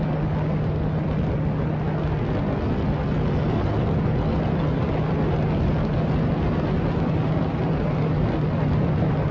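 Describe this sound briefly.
Motorcycle engine running steadily at road speed.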